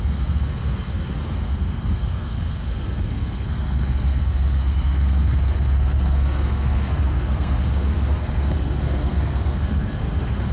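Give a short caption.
Evening insects, crickets among them, chirping steadily over a low rumble that swells and fades.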